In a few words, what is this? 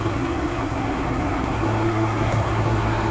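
truck engine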